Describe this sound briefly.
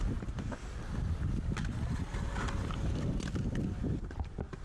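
Aggressive inline skates on Ground Control frames rolling over concrete with a steady low rumble, broken by sharp clacks and scrapes as the skates land on and grind along concrete ledges.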